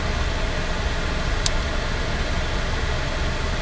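Steady rumble and rushing air inside a parked car's cabin, from the idling engine and the air-conditioning fan. One short, high click comes about one and a half seconds in.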